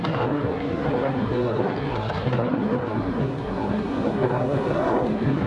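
Boeing 737-800's twin CFM56-7B turbofan engines at climb thrust as the jet passes overhead just after takeoff: a steady, deep roar. Strong wind buffets the microphone over it.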